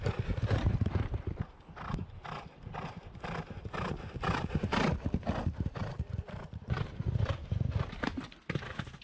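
Racehorses galloping on an all-weather gallop: a fast, uneven run of hoofbeats that cuts off suddenly near the end.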